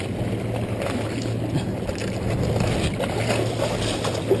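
Small waves washing and splashing against jetty rocks, with wind on the microphone and a low steady hum underneath.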